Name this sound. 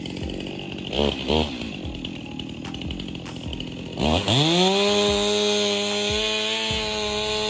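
chainsaw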